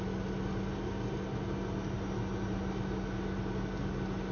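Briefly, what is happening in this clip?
Engine of a grapple-claw debris truck running at a steady speed.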